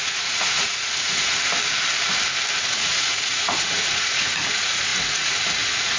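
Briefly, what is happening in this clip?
Cabbage and enoki mushrooms sizzling steadily in a frying pan as they are stir-fried with chopsticks, with a few light clicks along the way.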